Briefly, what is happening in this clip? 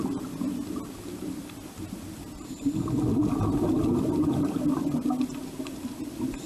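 Scuba divers breathing through their regulators underwater.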